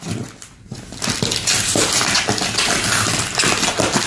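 Scissors cutting the packing tape on a cardboard box: a run of short snips and clicks, with packing paper rustling and crinkling.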